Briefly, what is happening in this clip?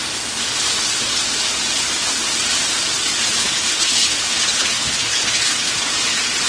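Kale and chopped vegetables sizzling steadily in a frying pan as they cook down, with faint clicks of a utensil stirring now and then.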